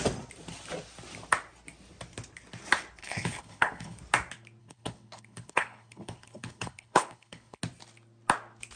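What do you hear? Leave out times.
Cardboard box flaps being bent and pulled open and foam packing wrap crinkling and tearing as it is stripped off a boxed bicycle, a run of many short sharp crackles and snaps with rustling between them.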